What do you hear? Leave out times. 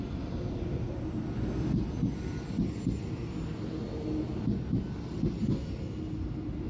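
ICE 3 high-speed electric trains rolling slowly along the platform, their wheels clacking over rail joints in quick pairs and clusters again and again, over a steady rumble and whine.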